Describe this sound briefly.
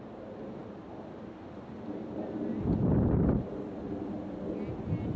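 Wind buffeting the camera microphone in gusts.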